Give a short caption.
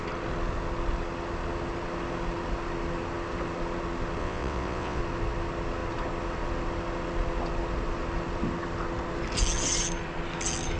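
A steady motor hum over a low rumble, holding one pitch throughout.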